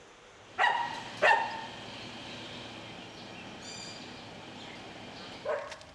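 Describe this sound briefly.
Dogs barking.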